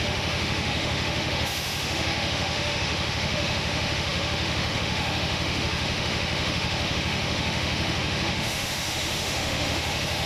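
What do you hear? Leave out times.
Large vertical band sawmill running: a steady, dense machine noise as a log on the carriage is fed into the blade and sawn.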